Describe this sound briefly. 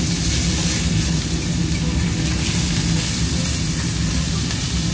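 Kobe beef steak pieces sizzling steadily on a steel teppanyaki griddle. A few sharp metallic clinks.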